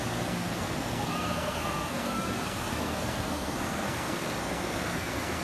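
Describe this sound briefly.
Steady, loud rush of water from a sheet-wave surf simulator, a thin layer of water jetted up a padded slope with a bodyboarder riding on it.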